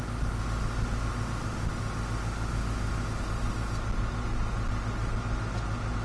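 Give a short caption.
Tractor engine running at a steady speed with the PTO driving the sprayer pump.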